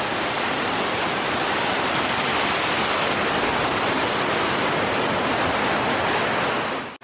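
Steady, unbroken rush of flowing spring water.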